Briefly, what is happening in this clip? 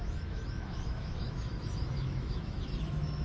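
Birds chirping.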